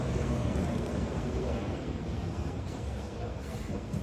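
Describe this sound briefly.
Indistinct background voices and general crowd noise of a busy indoor exhibition hall.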